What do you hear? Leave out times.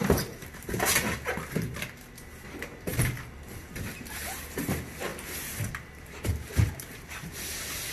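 Cardboard shipping boxes and a styrofoam insulated liner being handled and opened, with scattered knocks, scrapes and clicks.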